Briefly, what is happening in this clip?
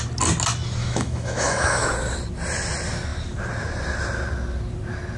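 Hampton Bay ceiling fan.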